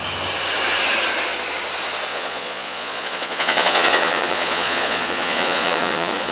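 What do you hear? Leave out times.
Amtrak Pacific Surfliner train passing close by at speed, an EMD F59PHI diesel locomotive leading bilevel coaches.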